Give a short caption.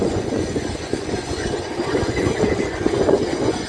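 Railway station ambience: a steady rumble from trains at the platform with a constant hum, the level swelling and easing slightly.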